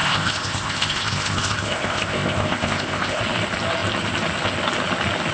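Wrapped chicken rolls deep-frying in hot vegetable oil: a steady sizzling and bubbling with many small crackles.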